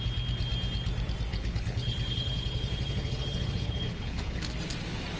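Engine idling close by: a steady low rumble that pulses rapidly. A thin, high steady tone sounds twice over it.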